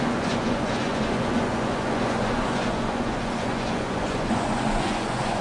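Loud, steady city street noise: a dense rumble and hiss with a low hum running through it.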